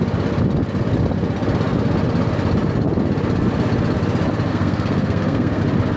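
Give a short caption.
Engine of a wooden river boat running loudly and steadily while under way.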